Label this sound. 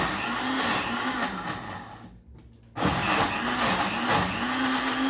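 blender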